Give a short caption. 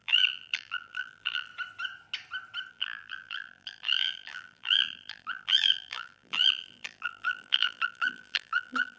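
Lutino cockatiel singing.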